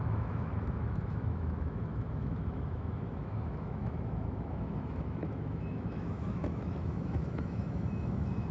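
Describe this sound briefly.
Road traffic on a wide city street: a steady low rumble of engines and tyres from buses and cars moving past.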